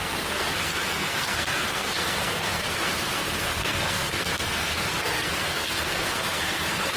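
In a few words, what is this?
rain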